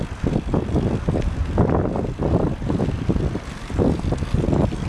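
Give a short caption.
Wind buffeting the microphone of a camera riding on a moving bicycle: a loud, gusting rumble that rises and falls irregularly.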